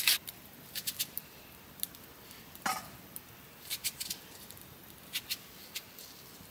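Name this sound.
clinking objects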